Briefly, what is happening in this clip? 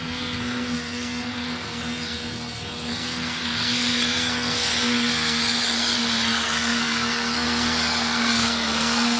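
Turbocharged diesel engines of pulling tractors held at high, steady revs under full load as they drag the weight sled.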